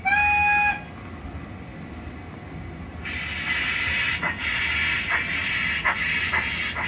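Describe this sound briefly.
Sound decoder in a model GWR 57xx pannier tank locomotive: two short steam-whistle toots.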